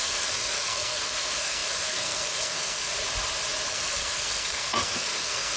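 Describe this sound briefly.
A beef steak frying with beech mushrooms, poblano pepper and other vegetables in a nonstick frying pan: a steady sizzle, with a few sharp taps and clicks scattered through.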